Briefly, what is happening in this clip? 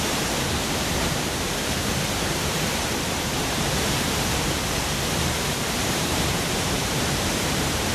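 La Paz Waterfall, a tall cascade plunging down a cliff, making a loud, steady rushing of falling water.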